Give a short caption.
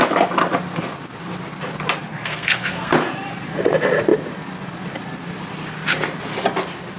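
Irregular clicks and clatter of hand tools being picked through and handled in a plastic tool case.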